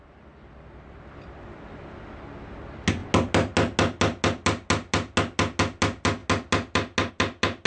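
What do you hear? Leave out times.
Small hammer tapping brads into a wooden cabinet door frame to pin a glass panel in place.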